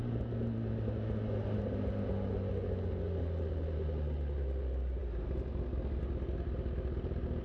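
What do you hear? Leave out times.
Inline-four superbike engine accelerating.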